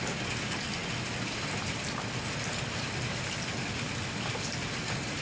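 Rain falling onto a puddle on concrete: a steady patter with many scattered single drop ticks, over a steady low hum.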